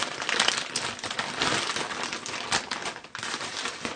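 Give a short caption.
Plastic wrapping and bubble wrap crinkling as they are cut and pulled open, on and off with a few short pauses.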